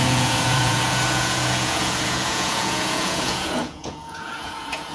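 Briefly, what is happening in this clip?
iRobot Roomba S9 robot vacuum running with a steady motor hum as it drives off a hardwood floor onto carpet.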